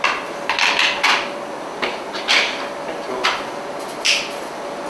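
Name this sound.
objects handled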